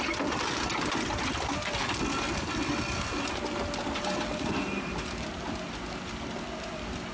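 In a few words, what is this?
mast lift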